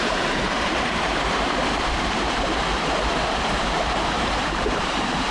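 Steady rush of a small waterfall's falling water, even and unchanging, with one faint tap about four and a half seconds in.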